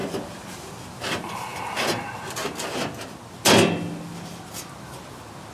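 A flat sheet-metal replacement floor pan for a Volkswagen Beetle being set into the floor: a few light knocks and scrapes, then one loud clang about three and a half seconds in that rings on briefly.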